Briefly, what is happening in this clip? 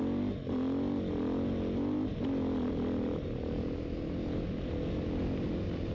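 KTM dirt bike engine being ridden hard.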